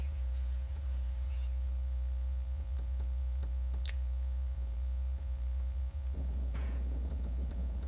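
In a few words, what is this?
drone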